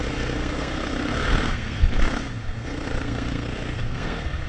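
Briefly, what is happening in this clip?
Quad (ATV) engine running under load as it is ridden along a rough dirt trail, its pitch rising and falling with the throttle in frequent swells.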